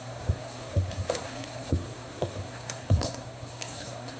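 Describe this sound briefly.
Hands squeezing and folding sticky biscuit dough in a ceramic bowl: soft squelches with irregular knocks of hand and dough against the bowl.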